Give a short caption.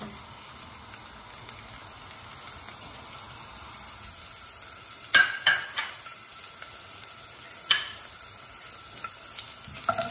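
Sliced garlic sizzling steadily in hot oil in a stainless steel pot.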